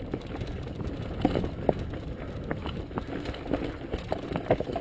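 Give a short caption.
Mountain bike ridden over a rocky singletrack trail: a steady noise of tyres running over stones and dirt, with the bike rattling and frequent sharp knocks as the wheels strike rocks.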